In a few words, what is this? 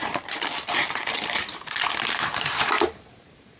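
plastic packaging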